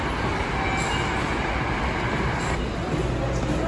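Steady low rumble and hiss of a railway station concourse with a train running nearby, cutting in abruptly a fraction of half a second in.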